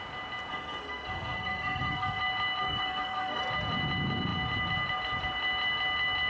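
Level-crossing warning bells start up just after the beginning and keep ringing in a rapid, steady, high clang. This is the warning that a train is approaching and the barriers are coming down.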